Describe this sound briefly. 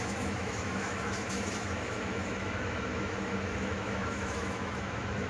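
Steady hiss of a gas burner under a pot of liquid on the boil, with a few soft knocks and scrapes as soaked rice is tipped and scraped from a steel bowl into the pot.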